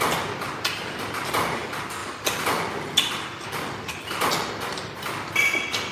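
Eating sounds: chewing and smacking on noodle soup in a run of short wet clicks about twice a second. A metal spoon rings briefly against the ceramic bowl twice, around three and five seconds in.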